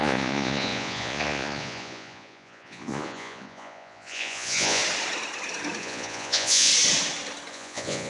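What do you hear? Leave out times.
Concrete block production line machinery.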